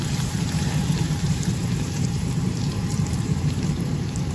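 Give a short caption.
Thick sauce with vegetables being poured from a pan onto a fried fish on a metal platter: a wet, patting pour with small scattered splats, over a steady low rushing noise.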